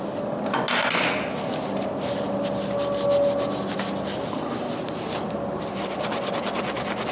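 A cloth shop towel rubbing over a pair of steel slip-joint pliers as they are wiped clean: a soft, steady rubbing. A few sharp clicks come about a second in.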